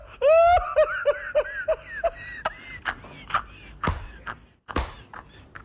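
A long high-pitched cry that sags in pitch, then laughter: a quick run of short 'ha' syllables, about five a second, falling away. Scattered clicks and knocks follow, and the sound stops shortly before the end.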